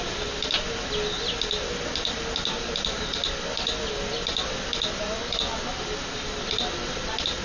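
Computer mouse clicking about a dozen times at an irregular pace, each click selecting one more curve in a CAD program, over a faint steady background hum.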